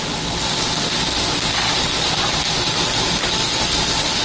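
Vegetables sizzling steadily in a hot nonstick skillet, with scattered small ticks and pops as handfuls of broccoli florets are dropped into the pan.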